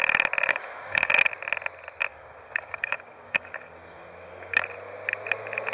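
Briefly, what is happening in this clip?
Wind rushing past an open-top convertible, with many sharp crackles of wind buffeting the microphone.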